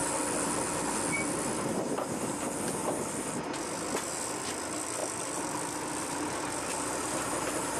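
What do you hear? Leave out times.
Sport-fishing boat underway with lines out: a steady engine drone mixed with rushing water and wind noise.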